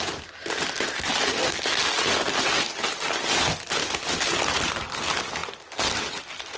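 Clear plastic bag crinkling and rustling as hands open it and handle the small zip-lock bags of diamond painting drills inside; the crinkling dies down near the end.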